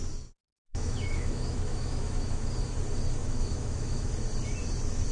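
Crickets chirping in a steady, evenly repeating rhythm under constant hiss and a low hum. The sound cuts out completely for a moment about half a second in, then returns unchanged.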